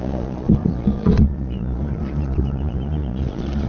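Two short knocks and a splash as a netted bass thrashes and the rubber-mesh landing net is brought aboard a plastic kayak, followed by faint light clicking as the fish is handled.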